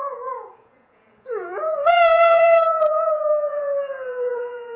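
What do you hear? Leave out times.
Doberman howling.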